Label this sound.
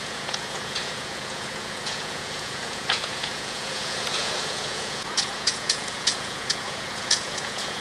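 fire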